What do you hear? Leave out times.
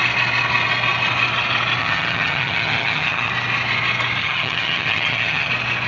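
Model train running past on the layout.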